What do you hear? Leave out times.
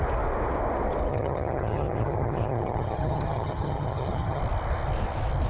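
Steady wind rush over the camera microphone, mixed with the tyres of a gravel bike rolling over a dirt trail at about 20 km/h, with a few light clicks from bumps.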